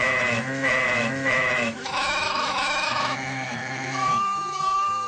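Sheep bleating, a run of wavering bleats: three short ones, then longer, drawn-out calls.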